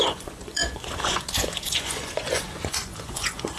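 A person chewing and biting food close to the microphone, with irregular sharp crunches.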